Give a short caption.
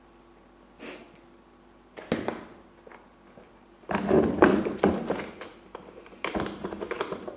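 A cat thrashing about under a chair as it chases its tail: scuffles, thumps and knocks against the floor and chair.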